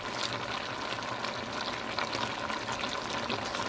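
Pot of pinakbet vegetable stew cooking on the stove, a steady crackling sizzle and bubble.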